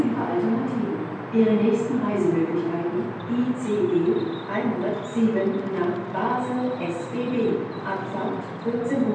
Mannheim Hbf, Willy-Brandt-Platz, Mannheim, Deutschland - main station trains delay and cancelled
after the storm sabine the rail traffic in germany collapsed for some hours, here a recording of the main station mannheim with corresponding announcements.
zoom h6